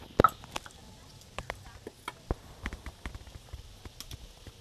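Scattered light clicks and knocks as ground masoor dal paste is scraped by hand off a stone grinding slab into a stainless steel bowl, the loudest knock about half a second in.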